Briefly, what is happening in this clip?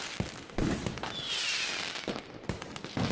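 Fireworks display: a dense run of bangs and crackling shell bursts.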